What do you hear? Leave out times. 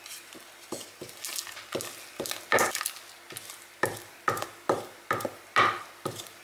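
Wooden spatula knocking and scraping against a glass mixing bowl as batter is stirred, in a run of quick taps.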